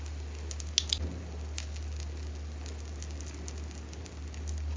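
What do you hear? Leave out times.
Metal spoon spreading tomato sauce over potato rounds in a nonstick frying pan.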